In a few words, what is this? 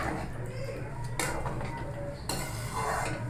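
ladle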